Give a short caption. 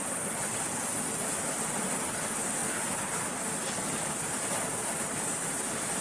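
Sikorsky S-61 helicopter running on the deck before lift-off: its twin turboshaft engines and turning main rotor make a loud, steady noise with a strong high-pitched hiss.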